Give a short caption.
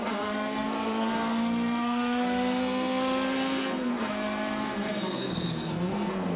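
Alfa Romeo race car engine at racing speed.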